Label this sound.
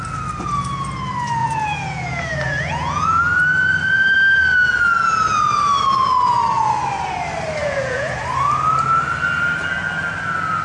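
siren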